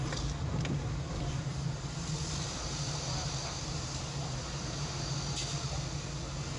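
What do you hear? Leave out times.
Car engine and road noise heard from inside the cabin while driving slowly, a steady low rumble.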